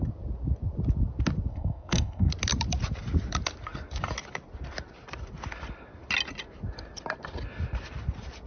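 QSP Bison fixed-blade knife working into thin sticks of split wood. A string of sharp cracks and crunches sounds as the wood fibres split, loudest about two to four seconds in and again near six and seven seconds, with soft scraping in between.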